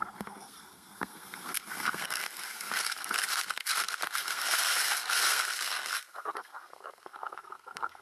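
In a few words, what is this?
water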